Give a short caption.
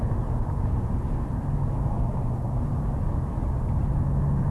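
Steady low outdoor rumble of background ambience, with no separate events standing out.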